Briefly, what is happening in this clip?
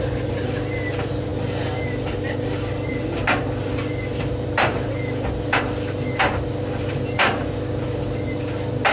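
White Knight tumble dryer running with a steady hum as the drum turns.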